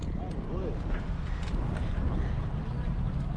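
Wind rumbling on the microphone of a camera riding on a moving bicycle, with rolling and rattling noise from the bike and a few sharp clicks. A faint voice is heard briefly about a second in.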